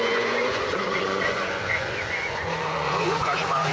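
Mitsubishi Lancer Evolution hill-climb car's turbocharged four-cylinder engine pulling hard at high revs up the course, its note holding fairly steady and growing louder near the end as the car comes closer.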